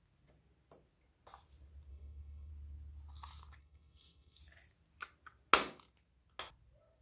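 Small plastic compact case being handled: scattered light clicks and rustles, then one sharp plastic snap a little past the middle, the loudest sound, as its catch snaps.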